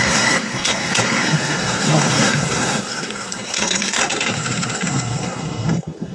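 Gerstlauer family roller coaster train on its lift hill: a steady mechanical whine from the lift drive that falls in pitch about one and a half seconds in, as the train slows toward the crest, with sharp metallic clanks from the track and train, two close together early on and a cluster near the middle.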